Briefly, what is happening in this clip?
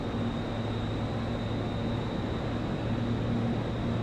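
Jet engines running steadily: a low hum with a faint high whine held level.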